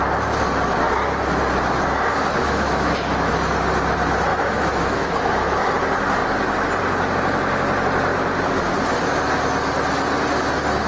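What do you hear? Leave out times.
Zetor 7245 tractor's four-cylinder diesel engine running while the tractor is manoeuvred in reverse, its engine note stepping up and down several times with the throttle.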